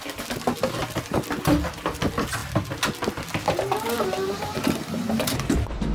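Footsteps and light taps while walking through a building hallway, a quick irregular run of clicks. A bird chirps a few times about three and a half seconds in.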